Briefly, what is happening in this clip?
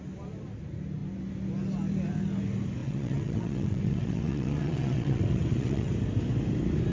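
Road traffic.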